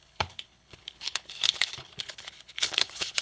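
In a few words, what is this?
foil wrapper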